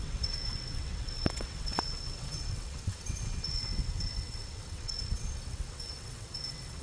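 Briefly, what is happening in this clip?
Wind chimes ringing in irregular clusters of short, high tinkling notes as storm gusts knock them about, over the low rumble of wind buffeting the microphone.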